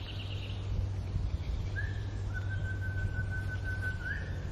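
A single faint, long whistled note, held steady for about two and a half seconds from a little before the middle, rising in pitch just before it ends, over a low rumble.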